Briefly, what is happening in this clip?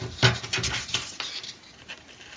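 A sheet of paper being handled on a desk.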